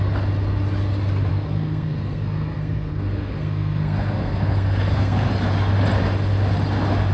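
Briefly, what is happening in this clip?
Heavy diesel engine running at a steady speed, its low hum briefly dropping out and returning a few times, over a rough rattle and scattered knocks.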